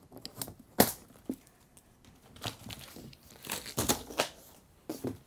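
Plastic packing strap on a cardboard bike box cut with snips, with a sharp snap about half a second in, followed by the cardboard flaps being pulled open with scraping and crackling.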